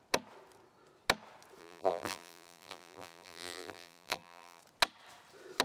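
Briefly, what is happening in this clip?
Gransfors Bruks Mini Hatchet chopping into a hardwood trunk.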